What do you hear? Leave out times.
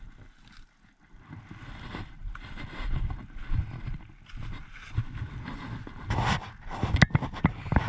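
Handling noise from a body-worn camera while walking through forest undergrowth: a jacket rustling and scraping against the microphone, with irregular footsteps and knocks.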